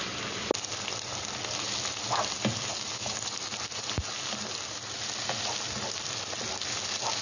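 Diced onion and red and green sweet peppers sizzling as they fry in melted beef fat in a pan, stirred with a wooden spoon. A steady hiss, with a sharp tap about half a second in and another near the middle.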